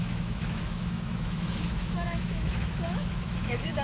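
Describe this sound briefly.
Bus engine and road noise heard from inside the cabin of a moving bus: a steady low rumble throughout, with short bits of people's voices now and then.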